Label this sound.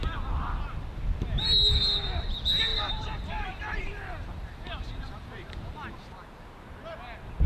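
whistle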